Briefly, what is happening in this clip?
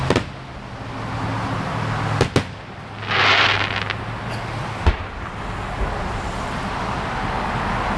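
Aerial fireworks display heard from a few hundred yards away: shell bursts and salutes going off as sharp pops at irregular intervals, sometimes several close together, over a steady rushing noise between them.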